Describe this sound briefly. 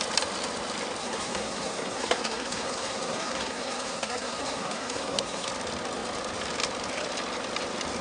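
A small engine running steadily at a constant speed.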